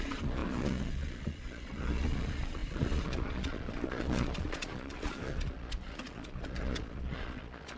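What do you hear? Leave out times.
Mountain bike riding over rough trail: a steady rumble of wind on the microphone and tyres rolling.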